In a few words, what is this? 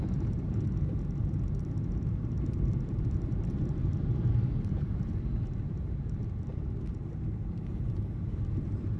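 vehicle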